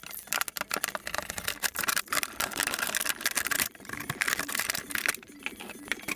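Clear plastic bottle crinkling and crackling in a dense, irregular run as it is squeezed, handled and cut with a knife blade.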